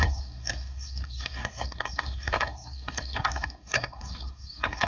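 Hard plastic interior trim panel of a Ford Explorer being handled and worked by hand: an irregular string of sharp plastic clicks and knocks, the loudest just after four and a half seconds in, with faint bird chirps behind.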